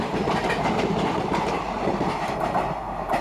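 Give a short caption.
Express train passing at speed.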